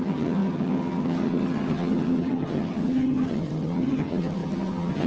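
Jet ski engine running at speed, a steady drone whose pitch dips and comes back a few times partway through. The rush of water and wind runs underneath.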